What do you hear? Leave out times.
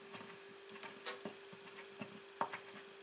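Small hand-tool work in an acoustic guitar's bridge pin holes: faint scrapes and clicks against the wood.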